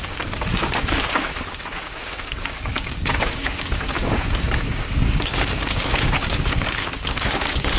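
Mountain bike running fast down a rocky dirt trail, heard from a helmet-mounted camera: wind rumbling on the microphone over tyres crunching on loose stones, with frequent clattering knocks and rattles as the bike hits rocks. The clatter eases briefly about one and a half seconds in, then picks up again.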